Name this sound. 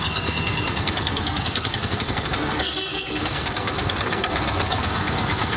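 street ambience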